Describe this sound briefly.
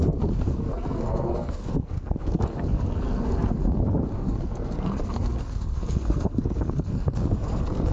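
Mountain bike descending a dry dirt trail, heard through an action camera riding along: tyres rumbling over the ground, with a constant run of knocks and rattles from the bike and chain as it crosses bumps and roots.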